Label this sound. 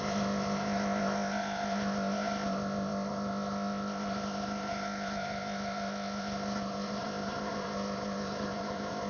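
quadcopter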